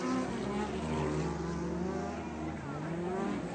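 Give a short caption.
Several dirt-track race cars' engines running and revving together, their pitches rising and falling as they race around the track.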